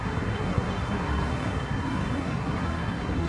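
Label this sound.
traffic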